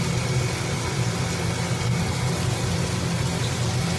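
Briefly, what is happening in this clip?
A steady low rumble with a faint hum over it, unchanging throughout.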